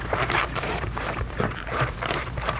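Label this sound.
balloon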